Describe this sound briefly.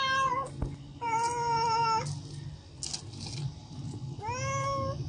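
Tabby cat meowing repeatedly, about six calls with pauses between them, begging for food.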